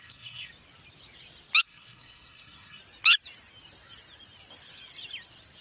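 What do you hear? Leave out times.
Red-wattled lapwing calling.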